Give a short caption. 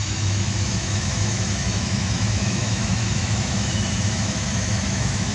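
Recorded jet-airliner takeoff sound played over the model airport's loudspeakers as a model Airbus A380 rolls down the runway.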